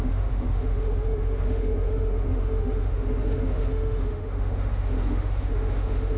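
Jet ski (personal watercraft) engine running steadily at low speed, a constant low hum heard from on board the craft.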